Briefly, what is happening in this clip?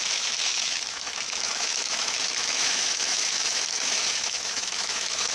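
Small red lava rocks pouring from a plastic bag into an upright plastic drain pipe: a continuous rattling patter of stones hitting plastic and each other.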